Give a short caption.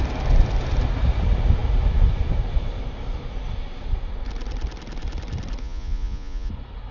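A locomotive-hauled train of Seibu 2000-series electric cars running past on the rails, its wheels rumbling with a rapid even clatter. The sound fades steadily as the train moves away.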